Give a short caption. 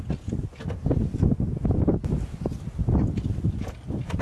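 Snow being shovelled: a snow shovel scraping and pushing snow, with footsteps in snow.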